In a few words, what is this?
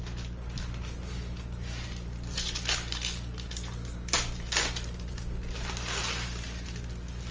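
card pack wrapper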